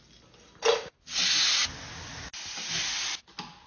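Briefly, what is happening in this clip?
A run of short, cut-together cooking sounds, mostly hissing.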